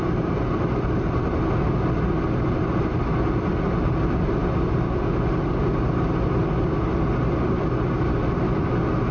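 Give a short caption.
Boeing 747-400 jet engines and airframe running steadily, heard inside the cabin by the wing, as the airliner rolls along the ground after landing. An even rumble and hiss with a faint steady hum, with no change in power.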